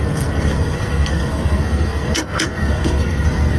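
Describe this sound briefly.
Steady low rumble of street traffic, with several sharp clinks of metal utensils and pans on a stainless-steel food cart.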